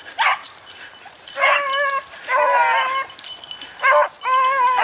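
Beagle hounds baying on a scent track, giving tongue as they run it: about five bays, some short and some drawn out.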